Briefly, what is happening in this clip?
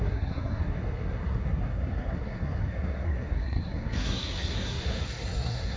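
Steady low outdoor rumble.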